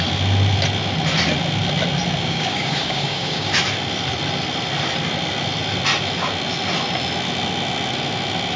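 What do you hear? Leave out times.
Scattered short clicks and small knocks of a SATA data cable and its plastic connectors being handled and pushed onto a hard drive inside a desktop PC case, over a steady background noise.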